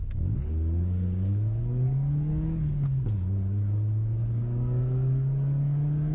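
Toyota Starlet's 1.3-litre 4E-FE four-cylinder engine, heard from inside the cabin, rising in pitch under acceleration. Just after three seconds in, a short click and a sudden drop in pitch mark an upshift on the five-speed manual gearbox, after which the revs climb slowly again.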